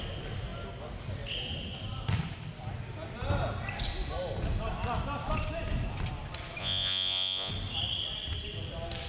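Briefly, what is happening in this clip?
Indoor volleyball play in a large sports hall: the ball is struck with sharp smacks, there are short high squeaks of sneakers on the hardwood court, and players call out to each other without clear words.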